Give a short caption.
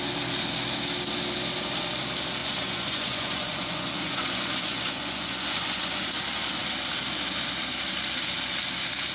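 Landini 10000 tractor's diesel engine running steadily under load as it drives a Kirchner PTO mulcher through tall dry grass and weeds, with a steady hiss over the engine note.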